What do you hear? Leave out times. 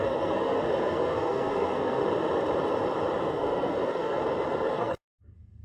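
Lake trout fillets frying in a pan on a camp stove.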